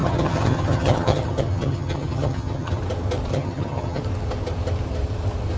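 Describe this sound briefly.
A golf cart driving along, heard from on board.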